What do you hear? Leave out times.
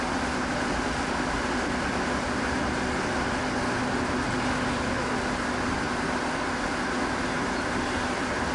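Car engine running steadily, a constant low drone under an even hiss, heard from inside the car.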